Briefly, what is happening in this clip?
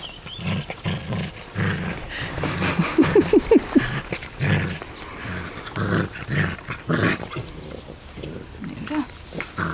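Clumber Spaniel puppies barking.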